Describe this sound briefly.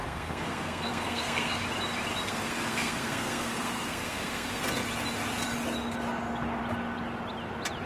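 An Oldsmobile sedan pulls into a parking space with its engine running.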